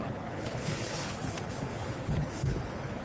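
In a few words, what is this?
hall ambience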